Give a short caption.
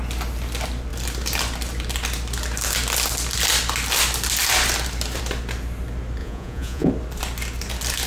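Foil wrappers of Panini Score football card packs crinkling and crackling in irregular bursts as the packs are handled and opened, along with cards being flipped through.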